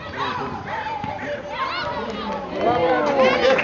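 Several voices shouting and calling over one another around a football pitch, louder and higher-pitched near the end.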